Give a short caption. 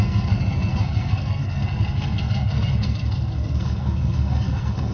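Oldsmobile Rocket 350 V8 with dual exhaust, running with new cylinder heads.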